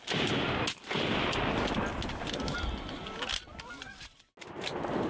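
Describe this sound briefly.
Shotguns firing at geese overhead.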